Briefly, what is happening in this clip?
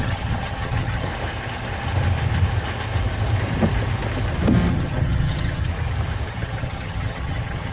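Car engine idling, heard from inside the cabin as a low rumble.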